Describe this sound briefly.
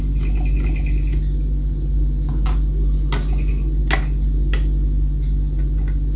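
Screwdriver unscrewing the case screws of a lever mortice lock.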